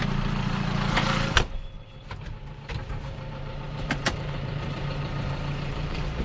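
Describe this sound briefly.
John Deere loader tractor's engine running steadily as it drives, heard from inside the cab.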